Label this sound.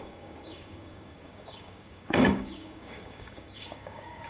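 rooster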